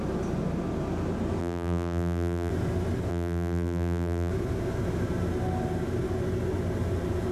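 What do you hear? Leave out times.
Atlanta airport Plane Train automated people mover running along its guideway tunnel: a steady rumble with a constant motor hum.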